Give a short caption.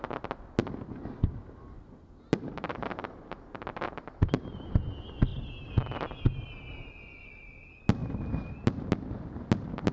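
Aerial fireworks shells bursting in quick succession: sharp bangs and clusters of crackling over a low rumble.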